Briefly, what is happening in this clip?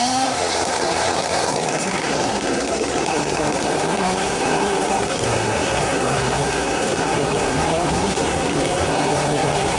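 Small two-stroke petrol engines of several 1/5-scale off-road RC buggies racing, their pitch rising and falling over and over as the throttle opens and closes.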